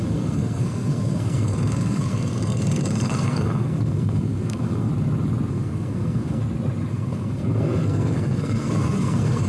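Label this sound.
thunder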